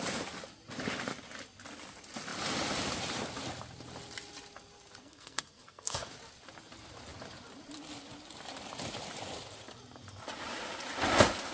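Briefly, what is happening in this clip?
Large palm fronds rustling and scraping as they are dragged and gathered up, with a few sharp knocks.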